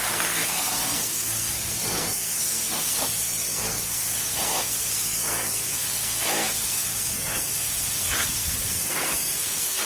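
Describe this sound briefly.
High-pressure water jet from a pressure washer lance blasting dirty concrete paving slabs: a loud, steady hiss and spray.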